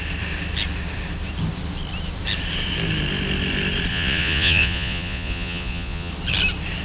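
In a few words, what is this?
bird ambience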